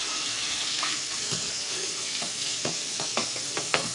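Water running from a kitchen tap in a steady hiss, with scattered light clicks and splashes in the second half.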